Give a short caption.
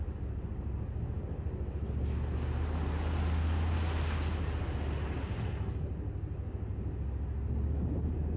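Ford Raptor pickup driving slowly off-road, its engine and drivetrain a steady low rumble.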